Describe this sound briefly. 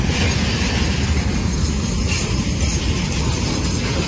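Freight train wagons rolling past on the rails: a steady rumble with the clatter of wheels over rail joints.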